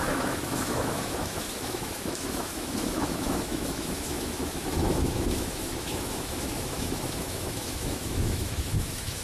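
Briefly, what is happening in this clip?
Thunderstorm: steady heavy rain hissing, with thunder rumbling and rolling several times.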